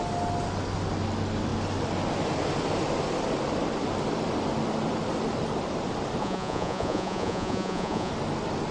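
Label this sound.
station platform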